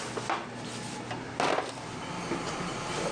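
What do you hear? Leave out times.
Metal baking pans, trays and utensils clattering and clinking in bakery work, in irregular clusters of sharp knocks.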